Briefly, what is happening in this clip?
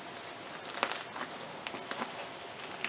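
Crisp crust of a round wheat sourdough loaf crackling and crunching as hands squeeze it, an irregular run of small crackles with a few louder crunches spread through.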